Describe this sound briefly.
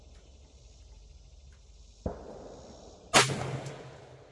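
Rifle shots, among them a 6.5 rifle firing a 42.8-grain test load.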